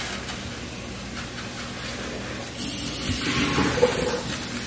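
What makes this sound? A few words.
food handling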